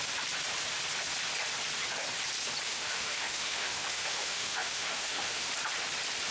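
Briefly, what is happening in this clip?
Heavy hail and rain falling, a steady dense rush with many small hailstone hits mixed in.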